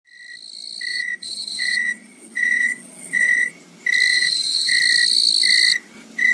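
Crickets chirping: one short note repeating evenly about every three quarters of a second, with a higher trill coming in short bursts and one longer stretch in the middle.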